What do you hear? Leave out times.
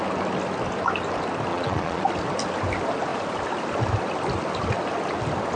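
Creek water running steadily over stones and through a small sluice box, with a few light clicks and knocks as wet gravel is scooped from a plastic bucket and poured into the sluice.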